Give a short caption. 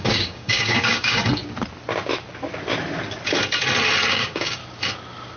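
Handling noise as a camera is picked up and swung round.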